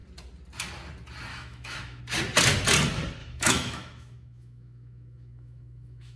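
Cordless drill driving screws into 3/4-inch plywood in a few short bursts, the loudest about two and a half seconds in.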